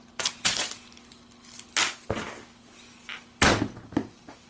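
Paper sewing pattern pieces being handled, in a handful of short rustles, with a couple of duller knocks among them.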